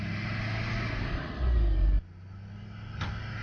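Truck engines working under load with tyres spinning in deep snow, as a stuck pickup is pulled out on a tow chain. The sound cuts out abruptly about two seconds in and comes back, with a sharp click soon after.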